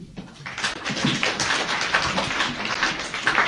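Audience applauding lightly, beginning about half a second in, right after a poem reading ends.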